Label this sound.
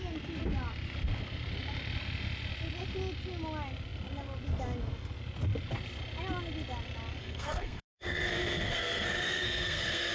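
electric fishing reel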